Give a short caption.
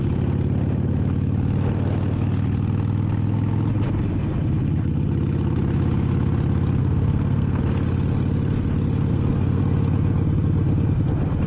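Harley-Davidson Sportster Iron 883's air-cooled V-twin running steadily under way as the bike cruises.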